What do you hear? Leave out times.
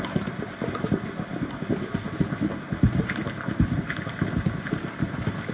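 Free-improvised guitar and drums playing in a noisy, textural style: a dense stream of clicks, scrapes and rustles rather than clear notes or a beat.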